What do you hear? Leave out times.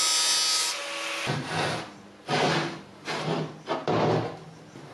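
Angle grinder with an abrasive disc grinding the edge of a steel plate.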